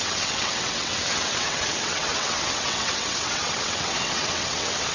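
Water spraying and pouring down from an indoor water-park play structure onto a wet floor: a steady, even hiss.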